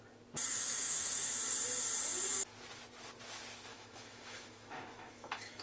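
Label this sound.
water tap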